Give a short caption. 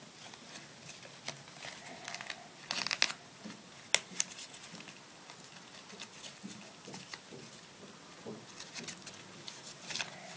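Origami paper being folded and creased by hand: faint, irregular crinkling with crisp little clicks as the folds are pressed, a few sharper ones standing out.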